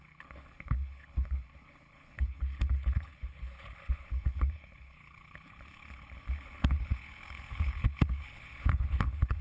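Wind buffeting the microphone in uneven, rumbling gusts, with hissing and scraping from a rider sliding over snow while towed behind an ATV. Sharp knocks and clicks come through now and then.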